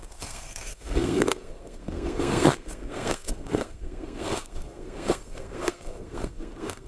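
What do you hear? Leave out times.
Close-miked chewing of crunchy frozen ice, a dense, irregular run of sharp crunches that goes on without a break.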